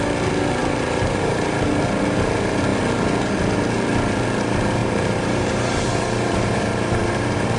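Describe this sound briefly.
Electric vacuum pump running steadily with an even motor hum, drawing the air out of a bell jar.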